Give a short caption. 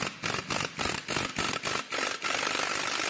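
Impact wrench driving the screw of a C-frame press to push a lower control arm bushing out of its bore.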